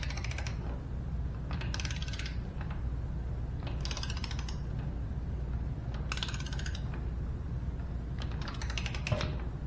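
Ratchet wrench fitted with a 6 mm hex bit, clicking quickly on its back-strokes as a forward-control mounting bolt is run down before being torqued. The clicking comes in five short bursts, one every couple of seconds.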